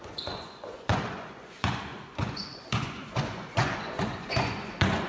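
Basketball dribbled on a hard indoor court: a steady run of bounces about every half second or so, echoing in a large hall, with short high sneaker squeaks between them. A louder thump comes near the end.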